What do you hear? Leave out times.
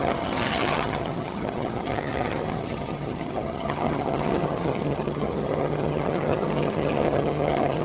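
Longboard wheels rolling over rough, cracked asphalt: a steady gritty rumble.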